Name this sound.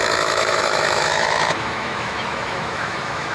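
paramotor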